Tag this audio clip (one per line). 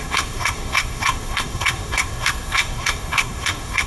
clock
tick
ticking